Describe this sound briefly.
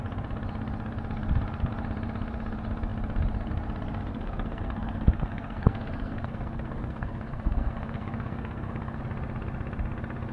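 Boat engine idling steadily, a low continuous hum.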